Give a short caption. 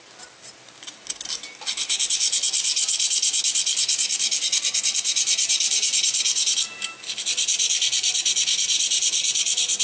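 Close-up sanding of a small die-cast toy car body and its putty widebody flares with a small sanding sponge.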